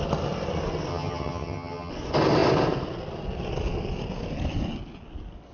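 Propane roofing detail torch burning with a steady rush of flame. About two seconds in it surges much louder for half a second, then settles and grows quieter from about four and a half seconds in.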